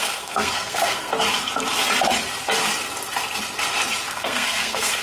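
Tocino (sweet cured pork) frying in oil in a pan with a steady sizzle, while a utensil is turned through it, scraping and clinking against the pan several times.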